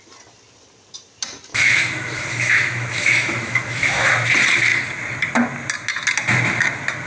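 Metal ladle knocking and scraping against an aluminium pot as quail pieces are stirred in gravy, with a run of clinks in the second half. About one and a half seconds in, a steady hiss and low hum start underneath.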